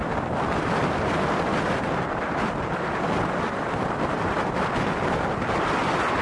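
Hurricane-force wind buffeting the microphone in a loud, steady, gusting rush, mixed with storm waves breaking and spraying over a pier.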